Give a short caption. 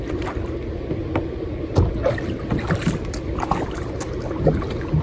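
Native Titan 10.5 kayak being hauled out of shallow water on its Boonedox landing-gear wheels: water sloshing and dripping off the hull, with scattered knocks and splashes as it rolls up the bank, over a steady low hum.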